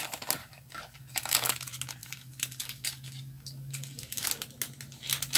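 Large paper photo prints being handled and shuffled: irregular rustling and crinkling with a few sharper crackles. A steady low hum runs underneath.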